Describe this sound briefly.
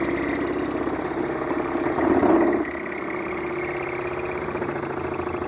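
SIEG X1L mini milling machine running an end mill through a steel workpiece.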